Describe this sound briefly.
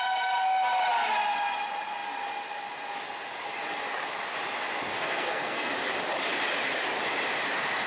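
An Indian Railways WAP5 electric locomotive's two-note horn blares and drops slightly in pitch as it passes.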